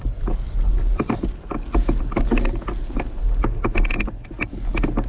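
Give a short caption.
Mountain bike rolling over a bumpy dirt singletrack: steady low tyre and wind rumble on the action camera's microphone, with frequent rattles and clicks from the bike jolting over the ground.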